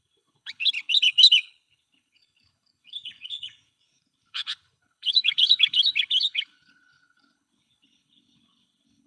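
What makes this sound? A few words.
bulbul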